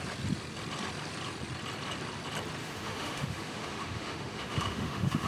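Outboard motor of a nearby aluminium fishing boat running with a steady hum over a windy, noisy background, with a few short low thumps near the end.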